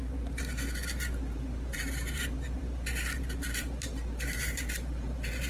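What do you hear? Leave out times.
Zucchini being twisted by hand against the fine blade of a handheld spiral slicer.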